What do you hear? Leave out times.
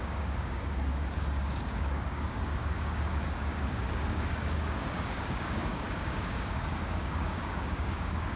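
Steady city ambience: low traffic rumble under an even hiss of spraying sprinkler water.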